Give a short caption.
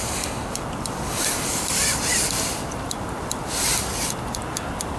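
Wind rumbling on the microphone while a fishing reel ticks as a hooked fish is played on a bent rod.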